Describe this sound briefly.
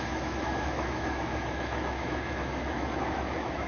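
Sotetsu 7000 series electric train running on the line, heard from inside the car.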